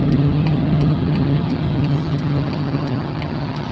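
Car engine and road noise heard from inside the cabin while driving, a low steady rumble that gets gradually quieter as the car slows.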